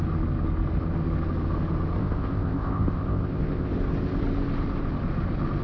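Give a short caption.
Engine and road noise heard inside a moving car's cabin: a steady low drone whose pitch shifts slightly as the car drives.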